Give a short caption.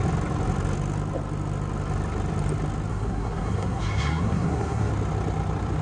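A vehicle engine idling steadily with a low, even rumble.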